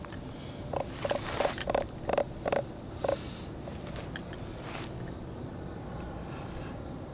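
Insects trilling steadily at a high pitch with an even pulse. A quick run of about seven short dull knocks stands out from about a second and a half to three seconds in.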